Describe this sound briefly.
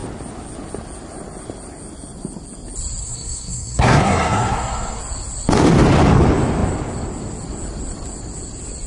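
50 mm single-shot firework mortar tubes firing shells.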